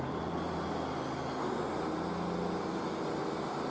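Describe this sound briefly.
A Class 150 Sprinter diesel multiple unit runs into the platform, its wheels and brakes squealing in high tones as it slows.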